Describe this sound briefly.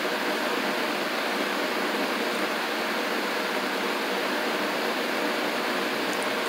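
Steady background hiss of room tone with a faint steady hum, and a few faint ticks.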